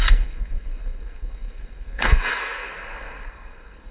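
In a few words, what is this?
shotgun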